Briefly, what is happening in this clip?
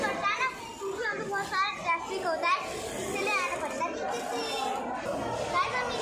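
A young girl talking in a high voice.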